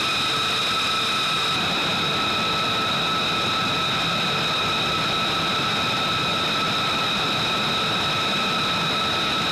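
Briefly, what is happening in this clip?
B-2 Spirit's turbofan jet engines running steadily at idle: a constant high whine made of several steady tones over a rushing hiss.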